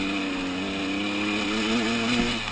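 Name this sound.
motorcycle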